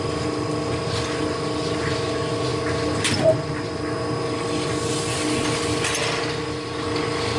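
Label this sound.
roll forming machine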